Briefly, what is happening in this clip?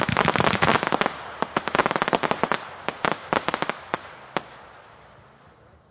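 182-shot consumer firework cake firing its red and blue crossette shots.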